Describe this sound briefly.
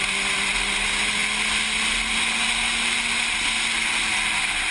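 Motorcycle engine running at speed under heavy wind rush on the microphone, its pitch sliding up and down through the corners.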